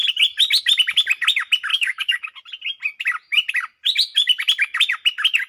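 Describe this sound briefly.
Stripe-throated bulbul singing.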